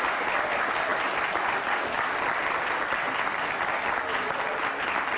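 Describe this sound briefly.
A group of children clapping their hands, as a dense, even patter of applause.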